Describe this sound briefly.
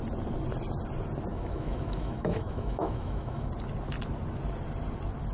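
A metal utensil knocking and clinking against a pot of soup: about six scattered knocks.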